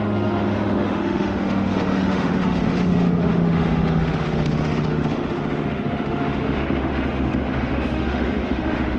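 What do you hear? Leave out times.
Piston-engined warbirds flying past.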